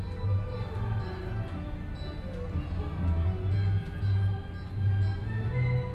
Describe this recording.
Puja, Please turn up the volume a little, Binaural recordings, Sony PCM D100 + Soundman OKM II